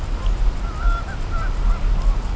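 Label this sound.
goose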